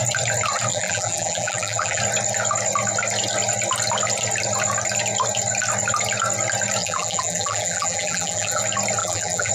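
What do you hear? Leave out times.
Aquarium water bubbling and trickling steadily, with many small quick plinks, over a faint low hum.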